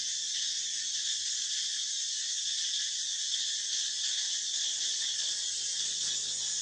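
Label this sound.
insects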